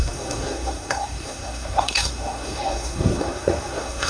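A person chewing tough beef with the mouth closed, faint and close up, with a few soft clicks; the sharpest two come about two seconds in.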